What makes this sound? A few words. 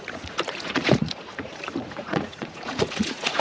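water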